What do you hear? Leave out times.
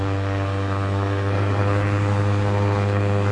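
Propeller aeroplane engine droning steadily in flight, a low hum with a slight waver in pitch.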